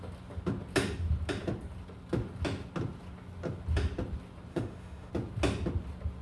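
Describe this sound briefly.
Metal hand tools clicking and knocking at irregular intervals under a car's dashboard while a bolt on the pedal-assembly struts is being undone. A few knocks stand out louder than the rest.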